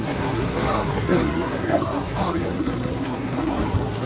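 A trials motorcycle engine running, with several people talking in the background.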